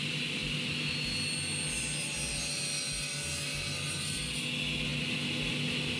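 Table saw running steadily, its blade cutting a shallow lengthwise kerf in a wooden sanding-drum blank. The cut adds a higher hiss from about one to four seconds in.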